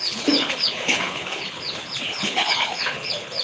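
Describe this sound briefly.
A small bird peeping.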